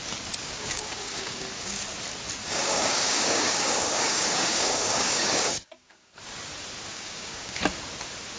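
Paint being sprayed onto a lure: a steady hiss that starts about two and a half seconds in, lasts about three seconds and cuts off abruptly. A single sharp click comes near the end, and there are light handling rustles before the spray.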